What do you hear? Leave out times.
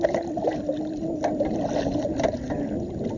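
Water splashing and sloshing at a boat's side as a big blue catfish thrashes at the surface, over a steady low rumble.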